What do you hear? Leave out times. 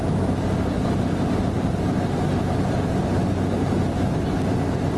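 HondaJet twin-turbofan business jet taking off past the listener.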